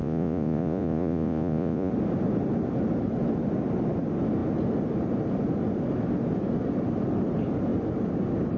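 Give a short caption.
Steady cabin noise of a jet airliner in flight, the engines and rushing air heard from a window seat inside the cabin, even and unbroken.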